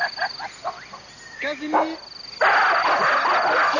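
A few short calls, then about two and a half seconds in a sudden, loud, harsh scream from a silverback gorilla as it charges, carrying on to the end.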